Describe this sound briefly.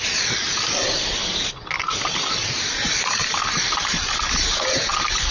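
Aerosol spray paint can spraying.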